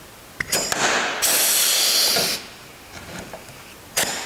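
Pneumatic rivet gun setting a blind rivet through a rudder hinge's pilot hole: two sharp clicks about half a second in, then a loud hiss of air for about a second. Near the end another sharp click and a second hiss of air begins.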